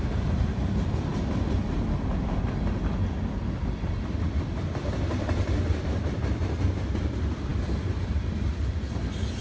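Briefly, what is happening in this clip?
BNSF freight train of tank cars rolling past close by: a steady rumble with the clickety-clack of wheels over rail joints. Brief high wheel squeals come through a few times.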